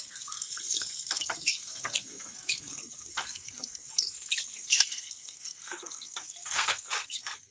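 Rinse water being poured off a plastic tub of washed corn kernels, running out over the rim past a hand that holds the grain back, with irregular splashing and trickling onto the ground.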